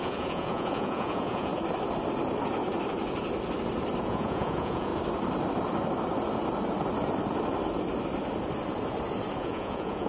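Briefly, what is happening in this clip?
Steel wheels of a string of passenger railroad cars rolling past at speed, a steady rumble and clatter.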